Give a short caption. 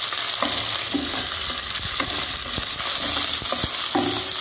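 Shallots and okra pieces sizzling in hot oil in a non-stick kadai, with a steady hiss, while a wooden spatula stirs them and scrapes and knocks against the pan now and then.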